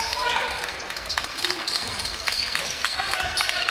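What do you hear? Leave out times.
Live basketball game sound in a gym.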